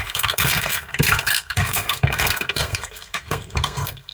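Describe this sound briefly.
Mussel shells clicking and clattering against each other and against a wooden spatula and metal spoon as seafood in a wet cream sauce is stirred in a pan.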